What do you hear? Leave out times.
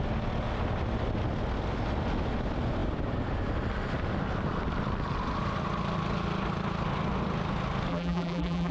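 An 18 hp super kart's engine running hard out on track, recorded onboard, its note shifting up and down as the kart speeds up and slows through the lap.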